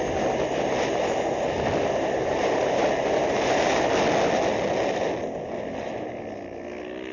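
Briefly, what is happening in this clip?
Can-Am ATV engine under hard throttle over a loud rushing noise.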